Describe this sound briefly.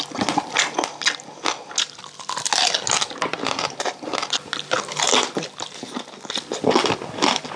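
A person biting and chewing crispy deep-fried pork belly (bagnet), its crackling skin crunching in a dense run of sharp crunches, with louder bites now and then.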